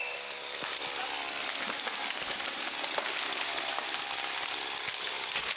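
Tree trunk cracking and snapping at the hinge as a felled tree begins to go over, with scattered sharp snaps over a rustling hiss. A chainsaw idles faintly underneath.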